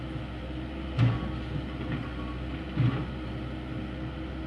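Excavator's diesel engine running steadily under load while it demolishes a concrete house, with two loud knocks, about a second in and again near three seconds in.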